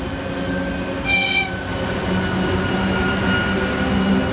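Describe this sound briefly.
2TE116 twin-section diesel freight locomotive pulling away under load. Its 16-cylinder diesel engines rise steadily in pitch and grow louder as it approaches and passes.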